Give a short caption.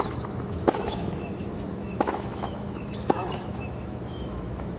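Tennis ball struck by rackets in a rally on a hard court.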